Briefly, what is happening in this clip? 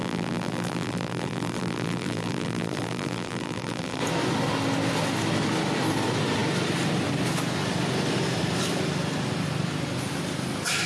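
Steady outdoor background noise, a hiss over a low hum.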